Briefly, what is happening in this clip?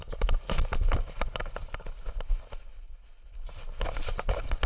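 Rapid, irregular knocking and rattling of an action camera strapped to a running dog, jostled with every stride.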